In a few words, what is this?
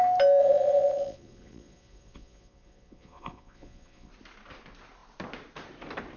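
doorbell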